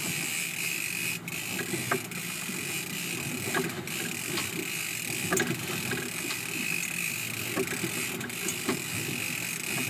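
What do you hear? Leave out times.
Sport-fishing boat's engines running steadily under way, with the wake's water rushing behind the stern and a few light clicks.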